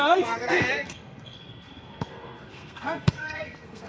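Volleyball being hit by players' hands and arms: a few sharp slaps about a second apart, the loudest just after three seconds in, among players' shouts.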